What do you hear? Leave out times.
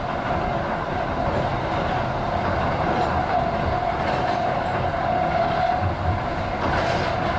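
Train running along the track: a steady rumble from the wheels and running gear, with irregular sharp clicks as the wheels pass over rail joints.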